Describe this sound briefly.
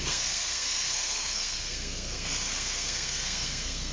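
Steam tank locomotive 80136 passing at close range.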